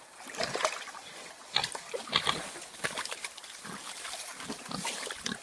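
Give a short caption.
Several pigs grunting in short, low, irregular grunts as they wallow and root in shallow swamp water, with small splashes and sloshing of the water among the grunts.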